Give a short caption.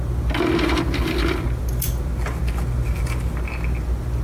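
Small pieces of cut carrot and butternut squash clattering lightly on a plastic food-dehydrator tray as they are spread by hand.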